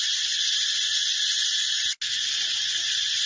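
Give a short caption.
Brown cicada singing.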